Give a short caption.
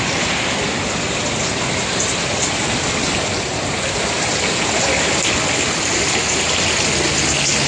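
Steady hiss of running water.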